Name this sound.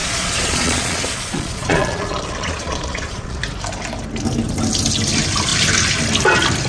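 water tap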